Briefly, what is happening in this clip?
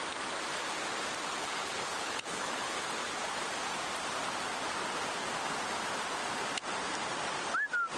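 Rushing water of a stream cascading over rock ledges, a steady unbroken rush, with a few very brief dropouts in the recording.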